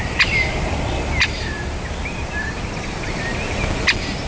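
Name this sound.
woodpecker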